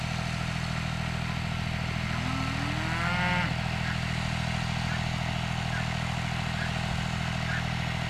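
Massey Ferguson tractor engine idling steadily, with a single cow moo rising in pitch about two and a half seconds in.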